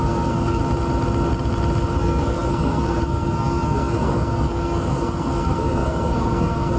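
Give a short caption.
Aircraft engine noise heard inside the cabin: a steady, unbroken drone with a few constant whining tones over a low rumble and hiss.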